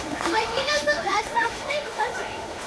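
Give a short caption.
Children's voices calling and chattering at a distance, with a few footsteps on a dry dirt trail.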